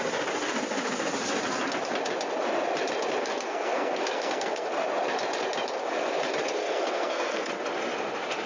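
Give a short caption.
A steam-hauled mail train, an N2 0-6-2 tank locomotive with its coaches, running through a station at speed. The wheels clatter over the rail joints in quick clicks as the coaches pass close by.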